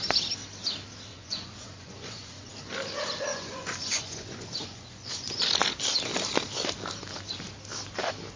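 French bulldog panting close by, with irregular breathy bursts and a few sharp clicks.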